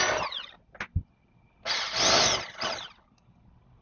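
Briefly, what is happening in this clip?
Cordless drill boring into the grout between ceramic wall tiles in two bursts.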